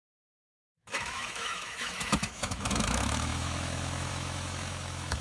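Light-aircraft piston engine starting: about a second in there is an uneven cranking sound with a few sharp clicks, then around three seconds in the engine catches and settles into a steady low idle.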